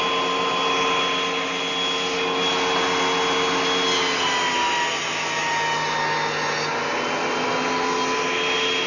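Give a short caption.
Benchtop thickness planer running with a dust extractor drawing on it: a steady motor whine over rushing air.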